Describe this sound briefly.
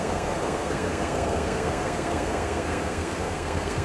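Simulated Boeing 737 Classic jet engine and runway rumble from a full flight simulator's sound system during the landing rollout, a steady rumble as the aircraft brakes toward a stop.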